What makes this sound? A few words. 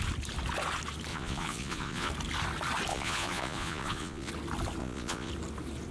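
wading footsteps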